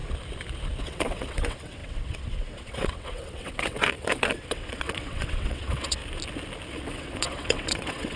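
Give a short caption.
Mountain bike rolling fast down a dirt singletrack, heard from a helmet camera.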